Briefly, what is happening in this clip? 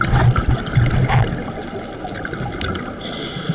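Scuba breathing underwater through a regulator.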